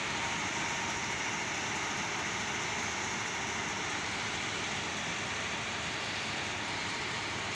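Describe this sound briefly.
Crop King combine harvester's engine and machinery running steadily as it drives off across the field. It grows slightly fainter as it moves away.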